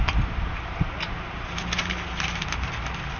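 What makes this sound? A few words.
paper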